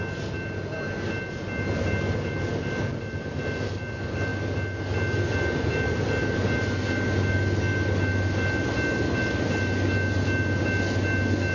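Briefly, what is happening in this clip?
BNSF diesel locomotives hauling a double-stack intermodal train over an elevated flyover.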